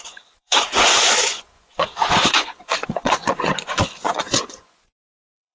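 Bubble wrap rustling and crinkling, then a series of short knocks and scrapes from a cardboard box and packing paper being handled.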